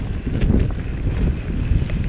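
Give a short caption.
Giant Glory downhill mountain bike running fast down a dirt trail: tyres rumbling over the ground with wind rushing on the camera microphone, and frequent knocks and clatter from the bike over bumps.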